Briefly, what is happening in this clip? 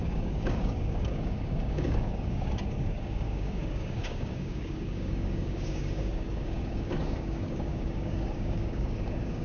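A car driving along a rough, rutted dirt road, heard from inside the cabin: a steady low rumble of engine and tyres, with frequent small knocks and rattles as it goes over the bumps.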